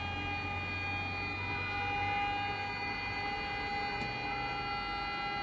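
Civil-defence air-raid sirens sounding a city-wide alarm, several steady tones at different pitches held together, a new one joining about two-thirds of the way in, over street traffic.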